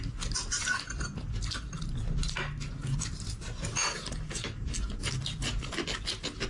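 Eating at the table: a steady run of small clicks, clinks and scrapes of cutlery against plates and dishes.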